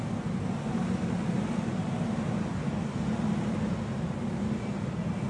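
A steady low rumble from small go-kart engines running in the enclosed barn, with no single engine standing out and no sudden events.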